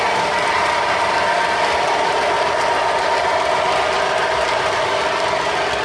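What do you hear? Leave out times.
O-gauge three-rail model passenger train running on metal track: the steady rolling clatter of wheels and cars, swelling and fading as the train passes.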